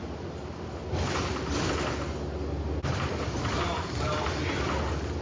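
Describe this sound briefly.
Interior of a city transit bus on the move: a steady low drone of engine and road rumble.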